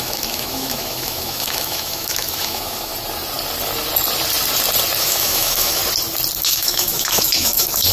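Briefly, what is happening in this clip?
Rice-flour onion fritters deep-frying in hot oil in a kadai.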